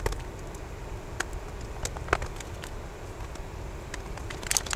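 Scattered light clicks and taps from hands pressing the aluminium bottom cover of a Dell XPS 15 laptop into place, with a quick cluster of clicks near the end, over a steady low hum.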